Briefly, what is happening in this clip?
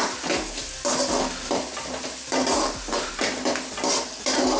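Metal spatula scraping and stirring chopped onions, green chillies and garlic around an aluminium kadai, in repeated strokes over a steady sizzle as they sauté in hot oil.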